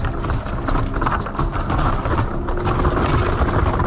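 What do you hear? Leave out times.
Thin ice crackling and crunching without a break as a kayak's bow breaks a path through it.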